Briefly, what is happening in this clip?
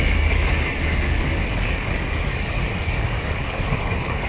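Freight train hauled by diesel locomotive R157 approaching with a building rumble.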